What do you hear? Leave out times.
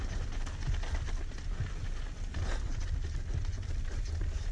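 Wind buffeting a camera microphone as an enduro mountain bike descends a dry dirt trail, over a steady rumble of tyres on dirt. Frequent small clicks and rattles come from the bike over rough ground.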